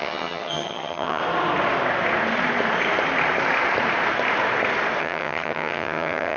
Carrer dAlmoines, Bellreguard, Valencia, Spain - Partida de Pilota
Recorded on the internal mics of a Zoom H2n.
The last few minutes of a match of Pilota.